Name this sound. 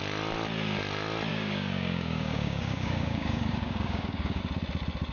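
scooter engine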